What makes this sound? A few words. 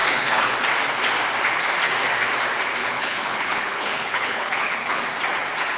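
applause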